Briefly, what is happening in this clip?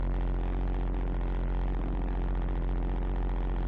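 A 2008 Sea-Doo GTI 155 personal watercraft under way: its Rotax three-cylinder four-stroke engine and jet pump run loud and steady, with water rushing and splashing at the hull.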